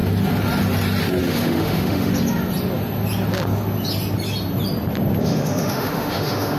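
A steady low hum throughout, with a few short, faint bird chirps about halfway through.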